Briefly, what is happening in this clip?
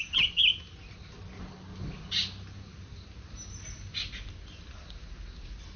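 Jungle babblers calling.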